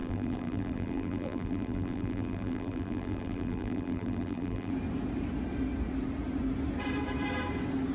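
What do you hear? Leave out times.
Steady low drone of a restaurant kitchen's extractor hood and gas shawarma broiler.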